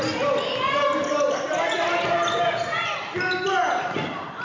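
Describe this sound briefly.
A basketball bouncing on a hardwood gym floor during play, with many short strikes, under steady shouting and calling from players and spectators, all echoing in a large gym.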